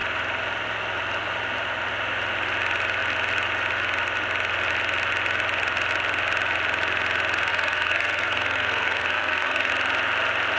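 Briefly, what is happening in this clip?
Diamond DA20 light aircraft's piston engine and propeller running with a steady drone, heard from inside the cockpit.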